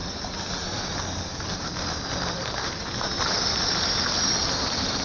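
Mould King 33043 Super F micro quadcopter's small motors and propellers whining in flight, a high steady whine that wavers slightly in pitch and gets louder about halfway through as the drone comes closer.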